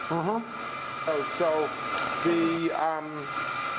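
Steady machine hum with a high, even whine from the running wood-chip boiler plant, under short bits of speech.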